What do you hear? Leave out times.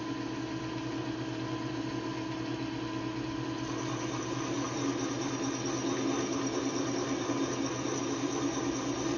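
Vertical milling machine running steadily with an end mill cutting into the side of a hole in a metal plate, enlarging the hole.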